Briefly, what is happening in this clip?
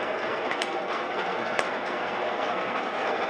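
Steady whir of a turbo convection oven's fan over a West Bend Stir Crazy coffee roaster, with about a dozen scattered sharp snaps of coffee beans cracking.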